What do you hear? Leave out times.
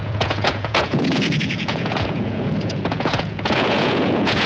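Battle sound: machine guns firing in rapid bursts amid heavy gunfire and explosions, one dense and continuous din.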